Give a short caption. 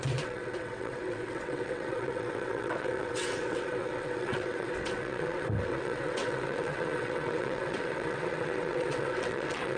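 Krups BW760D51 electric gooseneck kettle heating water, a steady hum and hiss that grows slowly louder, with a couple of light knocks; the water is part-way up, about 125–130°F and well short of the boil.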